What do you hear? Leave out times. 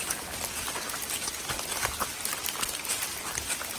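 Steady rain falling in woods: an even hiss with many irregular small ticks of drops striking close to the microphone.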